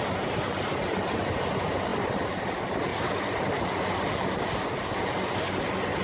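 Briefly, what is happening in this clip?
Outboard motors running at full speed over water, among them a 7.5 hp Johnson two-stroke outboard pushing a 12-foot flat boat at about 22 mph, with rushing water and wind.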